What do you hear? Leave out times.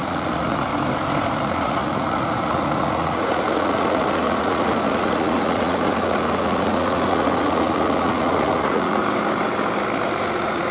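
1976 John Deere 450-C crawler bulldozer's diesel engine running steadily under load as the dozer pushes dirt and rock along a gravel road. The engine note shifts abruptly a few times.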